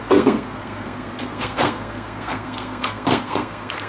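Small scissors cutting through packing tape on a cardboard shipping box, and the cardboard flaps being worked open: a series of short, sharp snips, scrapes and knocks at irregular intervals, the loudest just after the start.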